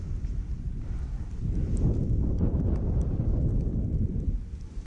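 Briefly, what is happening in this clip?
Wind rumbling on a GoPro Hero5's microphone while skiing downhill, mixed with the sound of skis sliding on snow.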